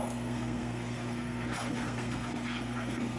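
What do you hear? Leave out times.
A dog batting a golf ball about with its paws on a carpeted floor.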